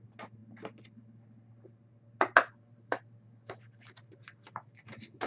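Trading cards and card packs being handled: a string of short, sharp clicks and taps at uneven intervals, the loudest pair about two and a half seconds in.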